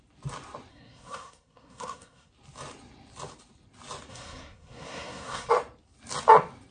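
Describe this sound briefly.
Chef's knife slicing fresh chives on a wooden cutting board.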